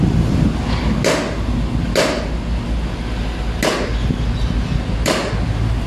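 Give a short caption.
Five sharp knocks at uneven intervals from cladding work on the building, over a steady low rumble of wind on the microphone.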